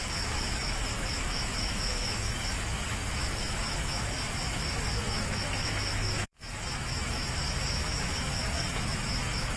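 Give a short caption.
Night insects chirping in steady pulsed trains over an even hiss of rain.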